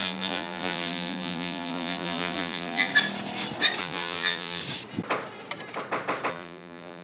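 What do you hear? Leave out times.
A trowel scraping wet cement mortar along a wooden guide strip on a rendered wall.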